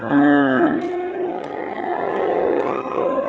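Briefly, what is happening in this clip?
A packed cinema audience shouting together in long calls that rise and fall, many voices at once.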